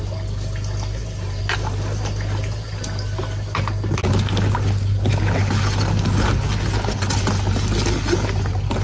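Small white Thai eggplants being cut with a knife and dropped into a bowl of water: scattered light knife clicks and small splashes, more frequent about halfway through. A steady low hum lies underneath.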